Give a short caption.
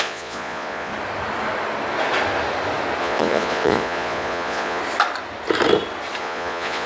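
Hands handling small parts and plastic bottles: a scattering of light knocks and clicks over a steady hiss.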